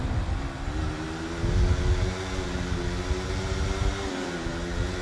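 Dirt bike engine running under way, its pitch rising and falling a few times with the throttle over a deep, steady rumble.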